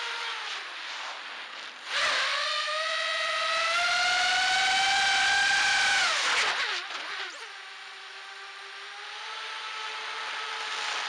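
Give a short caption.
Racing quadcopter's four 2203 2300kv brushless motors spinning 5-inch tri-blade bullnose props, heard from the camera on the frame as a steady pitched whine.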